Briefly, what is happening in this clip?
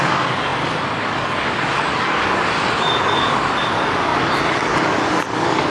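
Steady traffic noise of a busy street full of motorbikes, a continuous wash of engines and road noise.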